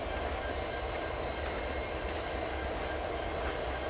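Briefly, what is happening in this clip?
Norfolk Southern GE Dash 9 diesel locomotives rolling slowly past at close range: a steady low diesel engine rumble with the sound of wheels running on the rails.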